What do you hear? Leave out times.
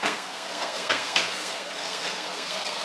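Wooden TV console being dragged across a hard floor.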